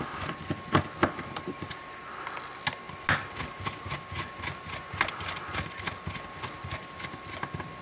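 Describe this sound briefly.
Small screwdriver driving the belt-clip screws into a Baofeng UV-5R handheld radio's plastic case: a run of light clicks and ticks.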